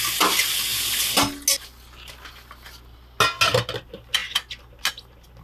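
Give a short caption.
Sponge scrubbing a stainless-steel sink.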